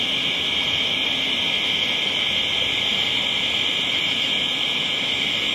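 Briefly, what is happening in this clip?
Steady chorus of night-singing insects, a continuous high-pitched drone that does not let up.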